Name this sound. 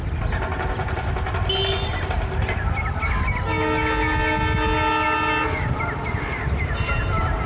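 diesel locomotive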